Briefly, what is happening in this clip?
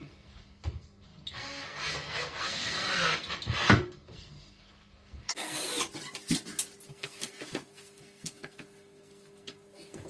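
Cordless drill driving screws into ceiling battens overhead, running in a few short bursts with a rising whine.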